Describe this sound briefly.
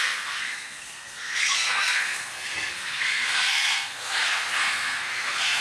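Macaws squawking.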